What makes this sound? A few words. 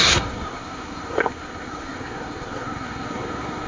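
branches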